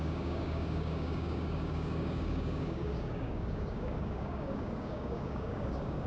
berlin: manitiusstraße - the city, the country & me: demolition of a supermarket
grab excavator demolishes the roof of a supermarket
the city, the country & me: january 23, 2012